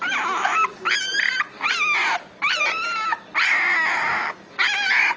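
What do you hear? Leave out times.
Young boxer puppy howling: first a quick run of short, wavering whimpering cries.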